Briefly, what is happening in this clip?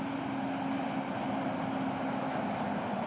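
Heavy truck driving past: its engine climbs in pitch as it comes on.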